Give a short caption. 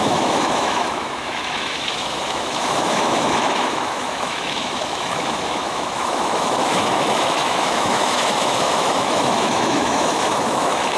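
Sea waves breaking one after another on a pebble beach, surging and washing back over the stones.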